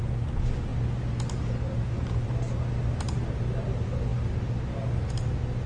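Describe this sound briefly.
Scattered keystrokes on a computer keyboard and mouse clicks, irregular and spaced apart, over a steady low hum.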